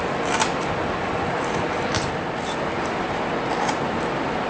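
Scissors snipping through a felt-backed Velcro strip, trimming it along the edge of a plastic holder: a series of short, separate snips over steady background noise.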